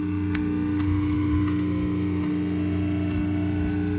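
Steady electrical mains hum from amplified band gear left switched on but not played, with a few faint clicks.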